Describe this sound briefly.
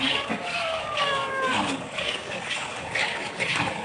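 Water buffalo being milked by hand.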